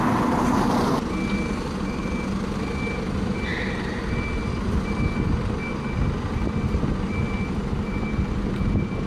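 A single-deck bus backing out of its stand, its reversing alarm giving a steady series of short, evenly spaced high beeps over the engine running. A louder close engine noise stops about half a second in, and the beeping stops near the end.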